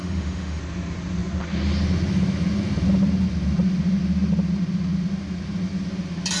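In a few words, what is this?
kitchen hum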